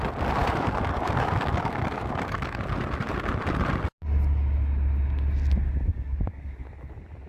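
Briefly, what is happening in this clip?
Rushing wind and road noise of a car driving along a highway.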